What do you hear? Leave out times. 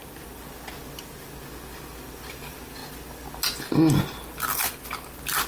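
Close-up mouth sounds of a person eating crisp fried corn tortilla (nacho chips and hard taco shell).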